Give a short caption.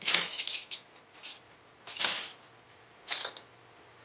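Hobby micro servo whirring in short bursts as it swings the lock arm, the lock's response to an accepted RFID tag.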